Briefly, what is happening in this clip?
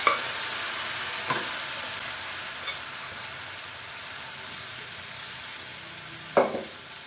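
Boiled elephant foot yam and bachali (Malabar spinach) greens hitting hot oil tempering in an aluminium pressure-cooker pan: a loud sizzle that slowly fades.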